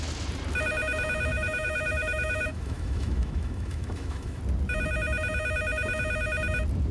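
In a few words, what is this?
telephone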